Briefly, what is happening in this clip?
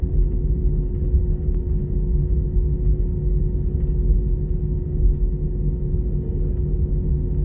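Airbus A319 cabin during taxi: a steady low rumble of the engines at idle and the cabin air, with a constant hum tone and a few faint clicks.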